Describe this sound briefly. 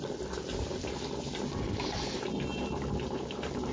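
Chunks of meat boiling in their cooking water in a large open aluminium pot: a steady bubbling with scattered small pops.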